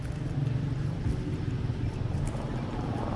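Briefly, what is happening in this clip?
Street traffic.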